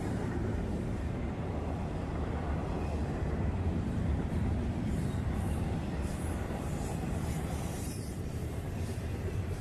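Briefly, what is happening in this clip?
Double-stack intermodal freight train's loaded well cars rolling past close by: a steady, heavy rumble of steel wheels on rail with scattered clacks.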